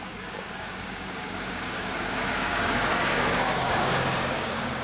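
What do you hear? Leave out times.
A road vehicle driving past.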